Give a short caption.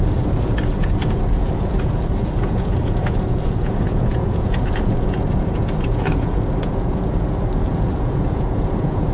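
Porsche Taycan Turbo S driving on a rain-soaked road, heard from inside the cabin as a steady low rumble of tyres and wet road with no engine note.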